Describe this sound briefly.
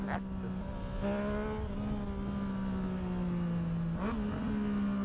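Yamaha MT-09 three-cylinder motorcycle engine running loud as the bike is ridden, its note stepping up and down with throttle and gear changes and holding steady between them, over a low rush of wind on the microphone.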